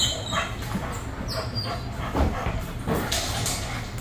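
Excited dog whining and barking, with several sharp rattles and knocks of a wire-mesh kennel in the second half.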